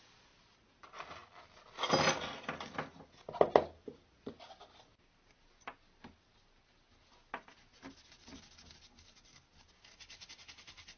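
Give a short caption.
Green abrasive scouring pad scrubbing a small metal part of a 1940s JEP toy speedboat in quick rubbing strokes.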